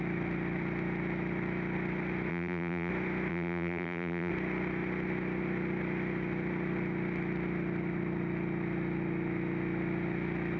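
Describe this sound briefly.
Motorcycle engine and exhaust running steadily at cruising speed, mixed with a steady rush of wind noise.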